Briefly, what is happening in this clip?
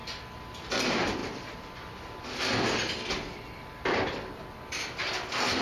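Large welded steel sculpture being heaved and shifted on a shop floor.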